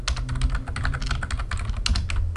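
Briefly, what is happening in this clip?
Typing on a computer keyboard.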